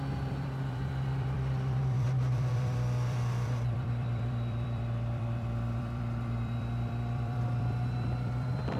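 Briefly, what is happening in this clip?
Ford Fiesta WRC's turbocharged 1.6-litre four-cylinder engine running at fairly steady revs, heard from inside the stripped rally car's cabin on the road.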